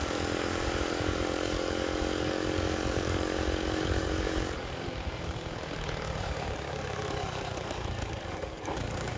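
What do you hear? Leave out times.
Piranha 140cc single-cylinder four-stroke engine in a Honda CT90 running under way.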